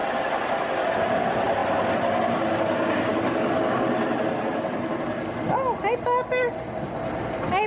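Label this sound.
dog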